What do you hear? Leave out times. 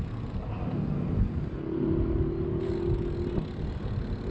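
Road noise heard from a moving bicycle: wind rumbling on the microphone and motor traffic on the road.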